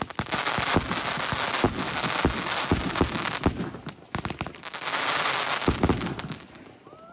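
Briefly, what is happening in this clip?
Consumer firework cakes firing. First come a few separate sharp reports.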